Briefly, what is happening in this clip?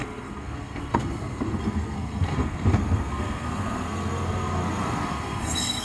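Garbage truck engine running.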